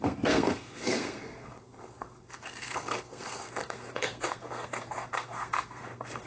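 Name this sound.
scissors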